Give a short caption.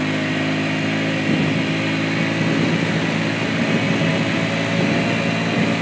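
Honda scooter engine running under way, with wind buffeting the microphone.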